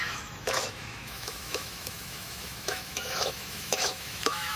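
Metal spatula stirring and scraping a thick coconut-and-jaggery filling in an aluminium wok, in a series of irregular scrapes and taps against the pan, with the mixture sizzling underneath as it cooks down to nearly done.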